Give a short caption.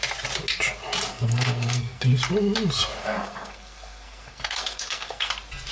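Small plastic bags of screws and parts rustling and crinkling as they are picked up and set down on a bench, with scattered light clicks and taps from the parts inside.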